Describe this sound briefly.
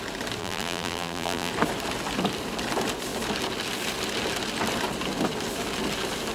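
Toyota Land Cruiser 120 on the move, heard from inside the cabin.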